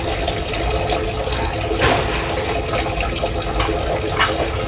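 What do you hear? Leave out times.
A metal utensil clinking and scraping against a stainless steel bowl and tray as wet pickled cucumber pieces are pushed out.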